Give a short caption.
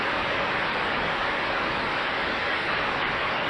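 Steady wind rush over the onboard camera of an electric RC F4U Corsair in flight, with the faint steady hum of its electric motor and spinning propeller beneath it.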